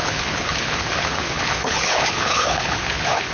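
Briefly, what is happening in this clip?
Steady rain falling, with a few sharp knocks and short rustling, scraping bursts from handling raw veal chops on a wooden board.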